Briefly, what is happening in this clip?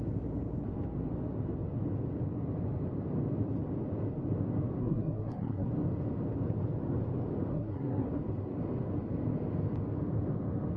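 Steady road noise heard from inside a moving car: tyres running on a concrete road surface, with the car's engine and wind.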